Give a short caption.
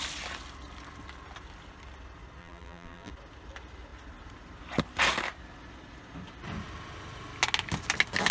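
A car tyre slowly rolling over and crushing objects one after another, with the engine running low underneath.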